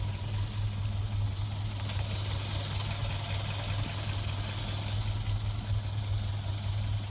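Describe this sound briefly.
Toyota 22R-E fuel-injected four-cylinder engine idling steadily with a low, even hum.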